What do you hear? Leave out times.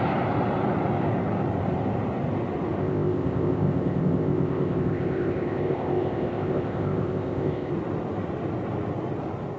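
Jet engine noise from Lockheed F-80 Shooting Star fighters' Allison J33 turbojets running on the ground: a steady, loud roar.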